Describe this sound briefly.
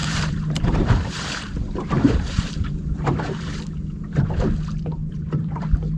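Bass boat's electric bow trolling motor humming steadily, with water lapping and slapping against the hull now and then.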